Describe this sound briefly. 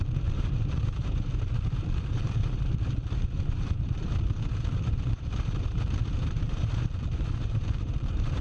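Cruiser motorcycle running at steady highway speed: a constant low engine rumble mixed with wind rush over the microphone.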